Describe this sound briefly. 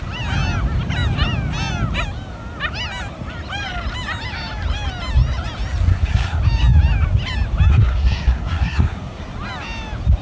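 A flock of seabirds on a sandbar calling.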